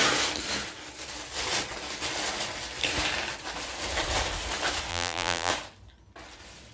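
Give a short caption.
Hands handling something.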